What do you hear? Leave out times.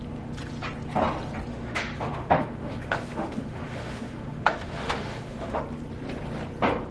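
Wooden spoon tossing fettuccine through thick Alfredo sauce in a stainless steel pot: irregular wet squelches and short scrapes and knocks against the pot, over a steady low hum.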